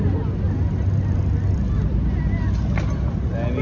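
Engine of a truck-mounted boom crane running steadily, with people talking in the background. Two faint knocks come about three seconds in.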